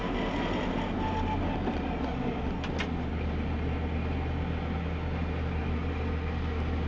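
Rally car's engine running at low, steady revs, heard from inside the cabin, with the engine note settling to a new steady pitch about two seconds in. A couple of faint ticks sound near the start and around the middle.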